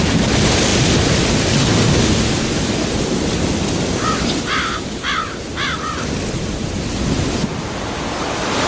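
Sea surf washing on a sandy beach: a steady rushing with wind on the microphone, easing a little in level. Just before halfway, four short calls sound in quick succession.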